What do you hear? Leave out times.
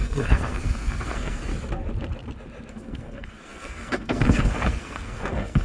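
Mountain bike descending a rough dirt and rock trail: tyres rolling over dirt and rock, with the bike rattling and knocking over bumps.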